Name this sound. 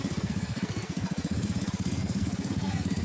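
ATV engine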